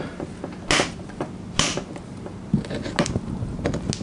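Bonsai knob cutters biting into a Chinese elm branch stump, taking it down in small nibbles. Each bite is a sharp, crisp snap of wood. The two loudest snaps come about a second apart early on, followed by a few smaller ones.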